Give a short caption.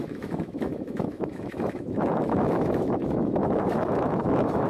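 Continuous rattling and knocking of a ride over a rough rural lane.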